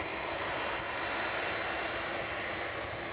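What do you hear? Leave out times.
Boeing 747-400 turbofan engines running: a steady high-pitched whine over a broad roar.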